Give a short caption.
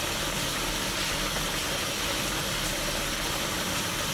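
Pork tocino simmering in its marinade and water in an aluminium wok on a gas stove: a steady bubbling hiss with a low rumble underneath. This is the stage where the water is boiled off before the meat fries in its own fat.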